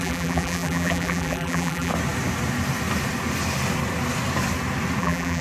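Spatula stirring a thick onion-tomato masala in a pan, with light clicks of the spatula against the pan now and then, over a steady low rumble.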